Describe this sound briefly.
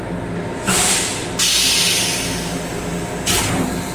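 Steady rumble of a Long Island Rail Road M7 electric railcar.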